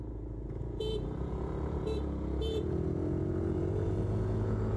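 Yamaha Aerox 155 scooters launching at full throttle from a standing start, the engine note rising steadily in pitch and loudness. Three short horn beeps come about one, two and nearly three seconds in.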